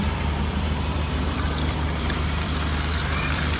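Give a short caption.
Water poured from one plastic bottle into another, filling a homemade bottle waterer, over a steady low hum.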